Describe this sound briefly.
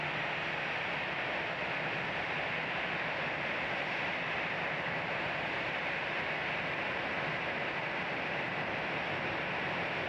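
Airbus A320 jet engines running at idle as the airliner taxis in, a steady, even noise that does not change.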